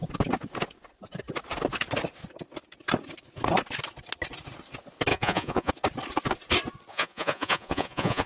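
Irregular clicks and light metallic taps of a screwdriver working on the screws of a TV/FM modulator's circuit board and sheet-metal case during disassembly.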